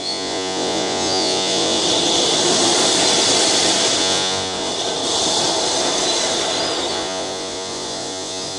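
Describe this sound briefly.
Recorded sea surf: waves rushing in and falling back in long swells.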